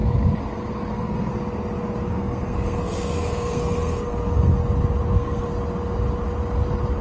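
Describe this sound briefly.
Class 170 Turbostar diesel multiple unit moving along the platform, its diesel engines running with a steady whine over a low rumble.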